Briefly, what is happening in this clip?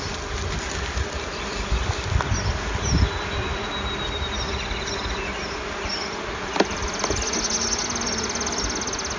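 Honey bees buzzing over an open hive in a steady hum, with irregular low rumbles beneath.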